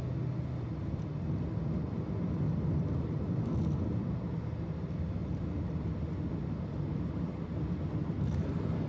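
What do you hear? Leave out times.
Car driving: a steady low rumble of road and engine noise, with a few faint ticks.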